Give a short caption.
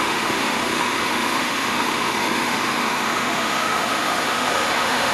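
Champion 3500-watt portable generator's single-cylinder four-stroke engine running steadily, just started on two-year-old stabilized fuel.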